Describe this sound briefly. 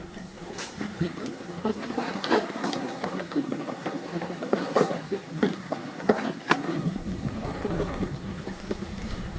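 Small boat at sea: wind on the microphone and water around the hull, with scattered irregular knocks and clicks.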